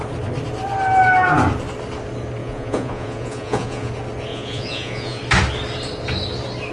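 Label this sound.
animal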